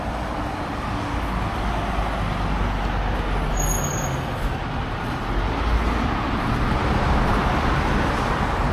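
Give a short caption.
Road traffic passing on a busy road: a steady rush of tyres and engines that swells and eases.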